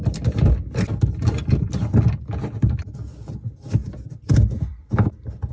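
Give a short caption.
Irregular knocks, clunks and rattles of hand tools and plastic water hoses as hose clamps are loosened and the hoses are worked off an RV fresh water tank.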